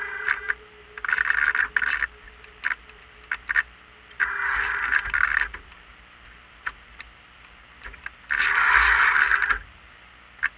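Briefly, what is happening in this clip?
Small waves slapping and gurgling against the hull of a radio-controlled Marblehead yacht, in irregular splashy bursts with short lulls between them. A faint steady hum runs underneath through much of it.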